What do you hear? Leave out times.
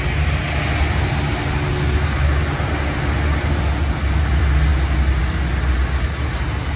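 A long, low rumble of thunder over the steady hiss of rain.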